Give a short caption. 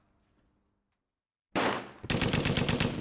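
Bursts of rapid automatic gunfire.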